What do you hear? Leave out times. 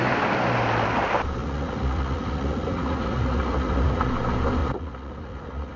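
2020 Subaru Crosstrek's boxer four-cylinder engine with its tyres on a dirt trail, driving at a steady, slow pace.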